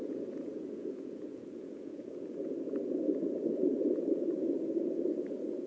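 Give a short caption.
Muffled underwater water noise picked up by a submerged camera: a dull, steady rush with a few faint ticks.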